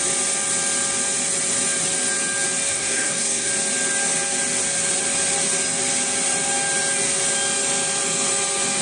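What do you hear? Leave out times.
CNC router spindle running and its bit carving a face relief into a bamboo chopping board.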